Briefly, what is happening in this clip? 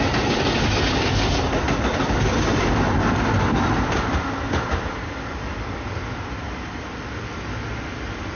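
Amtrak electric trains passing close by on the Northeast Corridor tracks.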